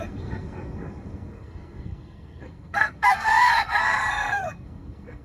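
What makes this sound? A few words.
rooster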